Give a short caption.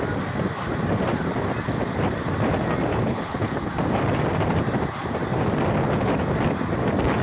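Wind buffeting the microphone at the window of a moving train, over the train's steady running noise.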